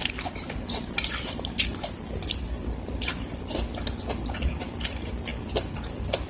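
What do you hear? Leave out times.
Close-up chewing and biting of pork and noodles from a boat-noodle soup, with irregular short clicks and taps of a metal spoon in the bowl.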